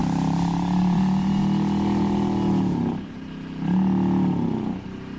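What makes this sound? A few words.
motorcycle engine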